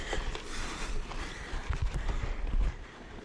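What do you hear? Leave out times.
Mountain bike being ridden over a rough trail, heard through an action camera's microphone: wind rumble on the mic with tyre and frame noise and occasional sharp clicks.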